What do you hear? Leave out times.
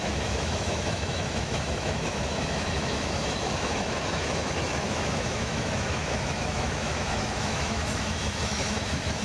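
Freight cars of a mixed freight train rolling past close by: a steady, unbroken noise of steel wheels running on the rails.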